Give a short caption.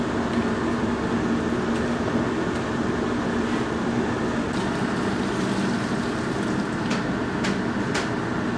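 A large pot of water at a rolling boil over a burner, a steady roar.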